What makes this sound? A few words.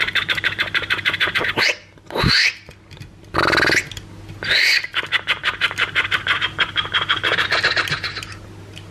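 toy car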